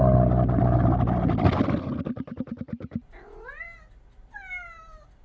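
A loud, low, drawn-out alpaca call that breaks into a rapid even pulsing from about one and a half seconds in. Then a Scottish Fold cat meows twice: the first meow rises in pitch, the second falls.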